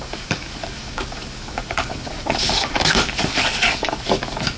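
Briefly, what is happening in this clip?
Cardboard action-figure box being opened by hand: a knife cutting the tape, cardboard flaps rustling, and the clear plastic tray being worked out of the box.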